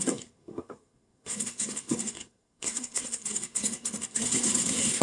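Sewing machine stitching a rolled hem in short runs, stopping and starting: a few stitches at the start, about a second of stitching near two seconds in, then a longer run of nearly three seconds.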